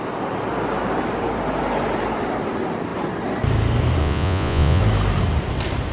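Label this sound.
traffic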